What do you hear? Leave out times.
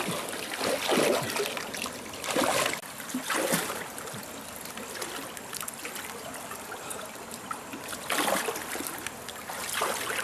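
Shallow water trickling and splashing.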